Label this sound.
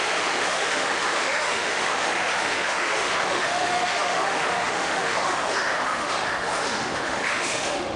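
applause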